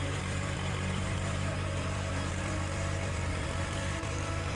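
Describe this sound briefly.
Large truck engine running steadily, a deep even drone with no change in speed.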